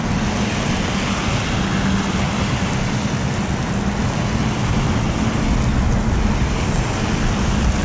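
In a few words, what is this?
water spray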